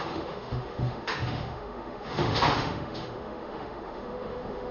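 Sliding shower door handled in its frame: a few light knocks, then a short scraping slide of the door about two and a half seconds in, and a small click.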